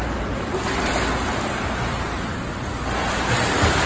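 Swimming-pool water splashing and lapping in a steady wash as a swimmer moves through the lane, a little louder in the last second.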